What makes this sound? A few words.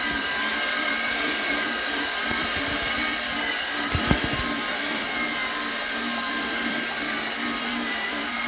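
machine hum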